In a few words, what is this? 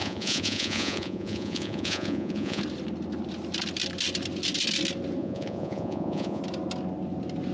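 plastic packaging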